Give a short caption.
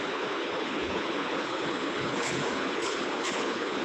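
Steady rushing hiss with no clear tone.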